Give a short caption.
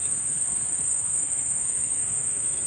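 Insects chirring in one steady, high-pitched drone, with a faint low rumble beneath.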